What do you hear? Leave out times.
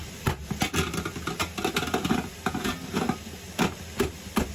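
Aluminium steamer lid and stacked tiers clattering as the lid is fitted and adjusted.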